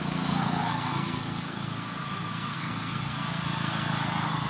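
A motor vehicle's engine running steadily nearby, a low hum over road noise.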